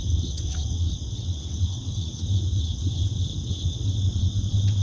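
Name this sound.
insects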